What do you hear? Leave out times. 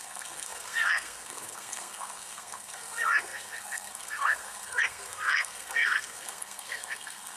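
Hooded crow cawing: about eight short, harsh single calls at irregular intervals, over a faint steady hiss.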